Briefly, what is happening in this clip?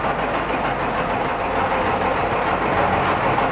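Train noise at a railway platform.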